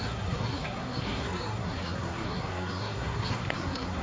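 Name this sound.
insect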